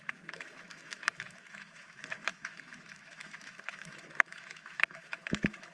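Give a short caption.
Underwater sound picked up by a GoPro in a dive housing: a steady crackle of sharp clicks over a faint hiss.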